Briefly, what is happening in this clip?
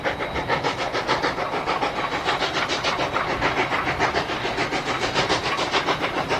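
K-36 2-8-2 narrow-gauge steam locomotive working a train, its exhaust beating in a quick, steady rhythm.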